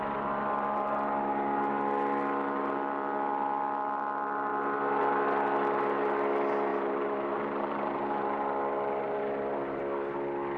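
Helicopter in flight, its rotor and turbine giving a steady hum of many even tones that swells a little about halfway through.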